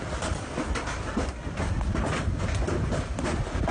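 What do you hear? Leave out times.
Violent storm wind roaring and buffeting the microphone: a loud, continuous rumble broken by many short cracks and thumps.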